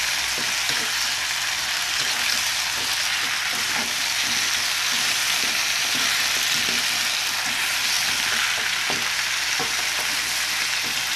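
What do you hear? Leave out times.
Pork ribs and chunks of squash and taro sizzling steadily in a hot wok as they are stir-fried, with faint clicks and scrapes of a metal ladle turning them.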